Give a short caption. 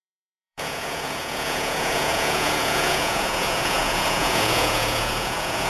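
Metal-working machinery in an engineering workshop running steadily, a lathe among it: a loud, constant mechanical din with a few steady hums.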